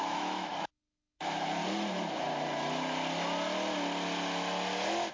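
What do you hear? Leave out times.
Monster truck engine revving hard, its pitch climbing and falling with the throttle.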